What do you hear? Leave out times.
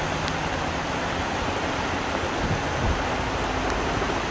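A pickup truck passing on the wet highway.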